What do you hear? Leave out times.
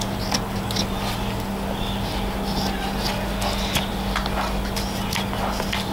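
Carving knife taking short slicing cuts in spalted birch as a spoon handle is shaped.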